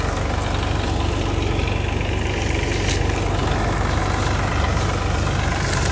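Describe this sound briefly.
Massey Ferguson 245 DI tractor's three-cylinder diesel engine running steadily while it tows a heavily loaded sugarcane trolley.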